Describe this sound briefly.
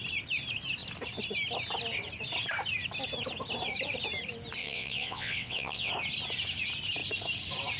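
Chickens with a brood of young chicks: the chicks peep constantly in a dense high chorus, with hens clucking lower beneath them.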